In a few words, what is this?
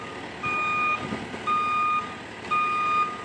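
backup alarm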